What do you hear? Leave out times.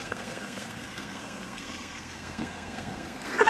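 Longboard wheels rolling on pavement, a steady rolling noise as the rider heads downhill.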